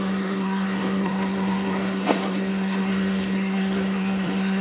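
A steady electric fan or motor hum with a constant low drone under an even whooshing noise, and a faint tick about two and a half seconds in.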